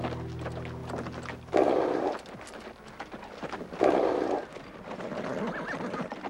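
Two gunshots about two seconds apart, each starting suddenly and ringing out for about half a second. A held chord of film score cuts off at the first shot.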